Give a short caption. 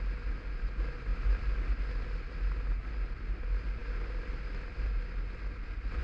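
Wind buffeting the microphone of a helmet-mounted camera on a moving motorcycle, with the steady drone of the bike and road underneath. The sound stays the same throughout, with no change in speed.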